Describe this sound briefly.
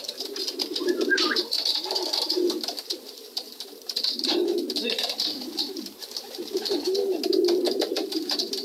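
Racing pigeons cooing at their loft.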